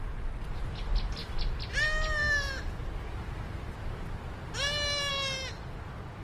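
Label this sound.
goat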